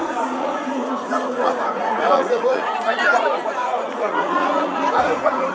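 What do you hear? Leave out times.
Several men talking at once, their voices overlapping in lively conversation.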